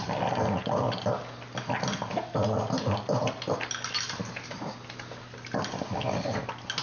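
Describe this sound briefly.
A pug eating dry kibble from a bowl: crunching and clicking of the food, mixed with pig-like grunting and snuffling through her short nose.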